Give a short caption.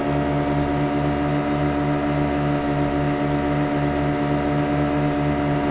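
An engine running steadily at an even speed.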